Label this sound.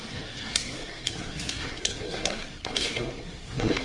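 motor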